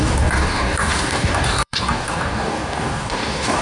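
Table tennis rally: a celluloid ball clicking sharply off the bats and table about every half second for the first second and a half, then only faint ticks, over a low rumble of hall noise.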